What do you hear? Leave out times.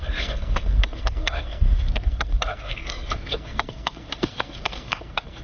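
Close-up mukbang eating sounds.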